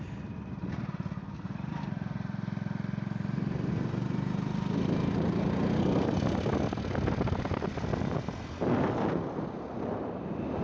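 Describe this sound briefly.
Engine of a motorised two-wheeler running as it is ridden along the road.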